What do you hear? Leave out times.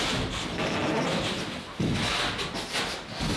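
Handling noises of a ceiling panel being held up and shifted against wooden ceiling joists: irregular rubbing and scraping.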